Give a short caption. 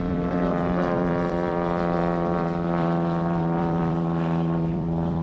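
Propeller-driven banner-tow plane approaching.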